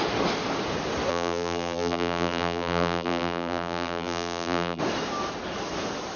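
Hankyu train moving through the station on another track, its wheels clattering over the rail joints in a steady, loud rumble.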